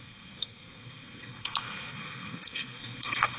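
Scattered sharp clicks at a computer: a pair about one and a half seconds in, a single click, then a quick run of three near the end, the last the loudest.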